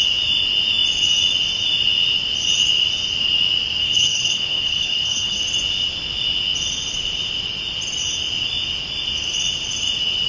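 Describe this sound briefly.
Night chorus of insects, crickets among them: a steady high-pitched trill.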